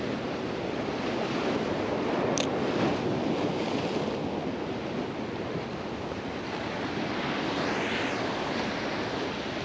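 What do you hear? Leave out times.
Rough ocean surf breaking and washing over the rocks of a jetty: a steady rushing noise.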